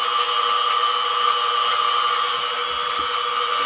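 A mini mill's spindle running steadily with no load: a constant whine. The machine is paused at a tool change, so the spindle is spinning free and not cutting.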